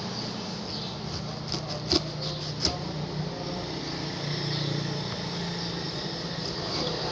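Kitchen knife slicing the rind off a whole pineapple on a cutting board, with a few short sharp clicks about one and a half and two and a half seconds in, over a steady low hum.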